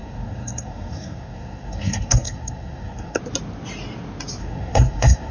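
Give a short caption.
Scattered clicks from a computer mouse and keyboard keys over near-silent room tone.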